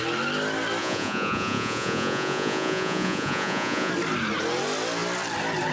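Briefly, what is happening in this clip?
Pickup truck doing a burnout: the engine revs up and falls back over and over while the spinning rear tires squeal and smoke on the pavement.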